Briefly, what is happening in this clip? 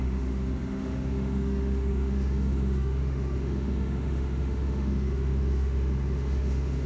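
Class 170 Turbostar diesel multiple unit heard from inside the carriage.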